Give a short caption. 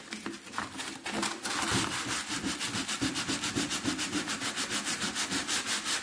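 Fine sandpaper rubbed by hand across a bedside table's painted wooden top.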